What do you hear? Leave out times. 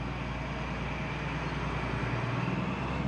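DB class 218 diesel-hydraulic locomotive 218 256 approaching with its train, growing steadily louder.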